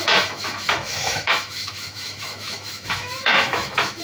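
Irregular rubbing and scraping strokes from rotis being worked by hand on a tawa, the sharpest about three and a half seconds in.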